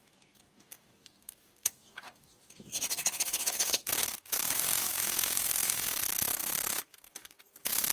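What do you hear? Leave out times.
Metalwork on a rusty steel meat cleaver.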